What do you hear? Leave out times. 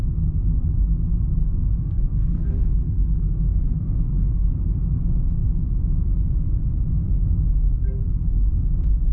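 Road noise inside a moving car's cabin on a wet road: a steady low rumble from the tyres and engine, with a few faint clicks.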